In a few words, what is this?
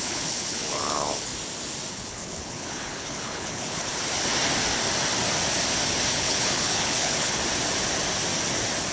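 ocean surf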